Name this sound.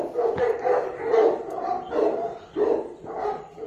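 dog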